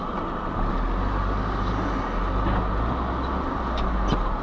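Steady engine and tyre noise inside a moving car on a wet road, with a low rumble that swells about a second in and eases off near the end, and a few faint knocks near the end.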